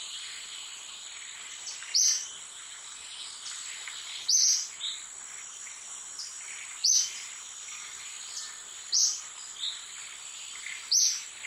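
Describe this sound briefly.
Forest ambience.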